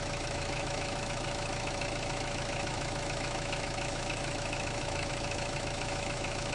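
Freshly overhauled Mitsubishi 4M40 four-cylinder diesel engine idling steadily and smoothly, rebuilt with new pistons, valves, bearings and timing chain guide. A thin steady whine rides over the even diesel idle.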